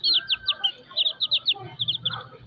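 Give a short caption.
Young chicks peeping rapidly and continuously, with a hen's soft low clucks scattered among them. A low hum cuts in and out.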